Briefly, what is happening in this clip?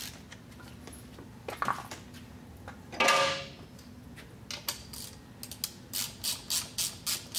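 Hand ratchet with a socket on an extension driving screws into the threaded lifter holes of a Mud Buddy Sport V transmission cover to jack the cover off, heard as short bursts of ratchet clicking.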